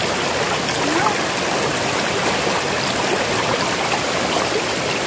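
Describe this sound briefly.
Steady rushing and trickling of a small forest stream flowing over rocks, with a few faint ticks.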